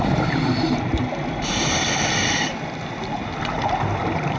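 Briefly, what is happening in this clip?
A scuba diver breathing through a regulator, heard underwater.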